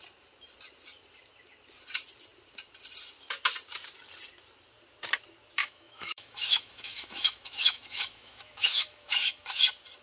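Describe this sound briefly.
Hand sharpening of a long-handled machete-style blade.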